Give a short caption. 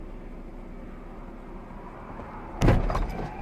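Steady road and engine noise of a moving car.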